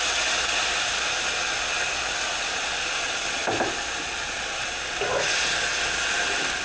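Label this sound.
frying onion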